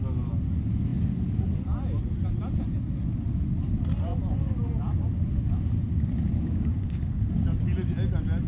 Satzvey, Bahnübergang, Rockertreffen
samstag, 5.7.2008, 14:20
treffen des rockerclubs Gremium MC in satzvey, strasse gesperrt, ca. 1500 motorräder, mitglieder des clubs unterhalten sich mit polizisten am bahnübergang, zug fährt vorbei.